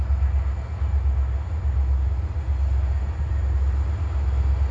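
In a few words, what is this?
freight train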